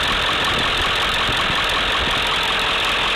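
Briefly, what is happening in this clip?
Ford 7.3-litre Powerstroke turbo-diesel V8 idling steadily, heard close up under the open hood.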